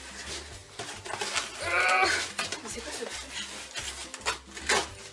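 A tightly sealed cardboard box being cut and pulled open with scissors: snips, cardboard tearing and rustling, with a short wavering squeal about one and a half seconds in.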